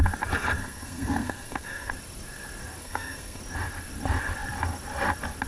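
Snowboard sliding and turning over soft snow, with a low wind rumble on the microphone and scattered clicks and knocks, the loudest just after the start.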